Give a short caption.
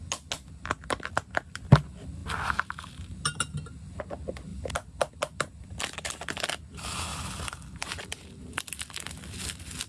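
Small clear plastic snack packets crinkling and rustling as they are handled, with dry pellet food scooped with a spoon and clicking and rattling in a plastic tub. The sound is a dense run of sharp crackles and clicks, busier in a few stretches.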